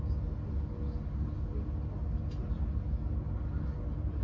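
Inside a Mark 3 coach of a Great Western Railway Castle-class HST running at speed: a steady low rumble of wheels and bogies on the track.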